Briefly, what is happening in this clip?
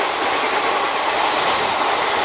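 WCAM1 electric locomotive's horn.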